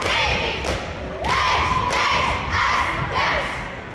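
Cheerleading squad shouting a cheer in unison, short rhythmic calls with thuds on the beat.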